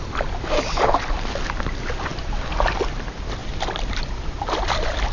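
Irregular small splashes of water as a hooked largemouth bass is fought toward the bank on a fly rod.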